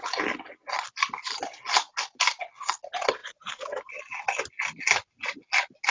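Crackers being chewed fast, a quick run of crunches several times a second.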